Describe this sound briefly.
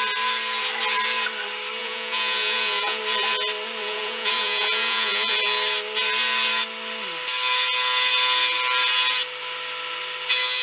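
Benchtop milling machine's end mill cutting steel that has been annealed after hardening, a steady rasping cut over the whine of the spindle motor, with short dips in the cutting noise.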